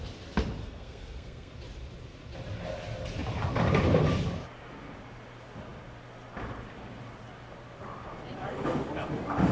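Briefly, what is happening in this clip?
Bowling alley sounds.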